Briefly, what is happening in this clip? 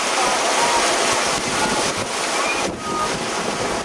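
Wind buffeting the microphone and the rush of breaking waves and spray along the hull of a sailing yacht making about 8 knots in 25-knot trade winds.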